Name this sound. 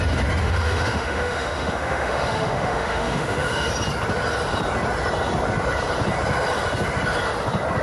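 passenger train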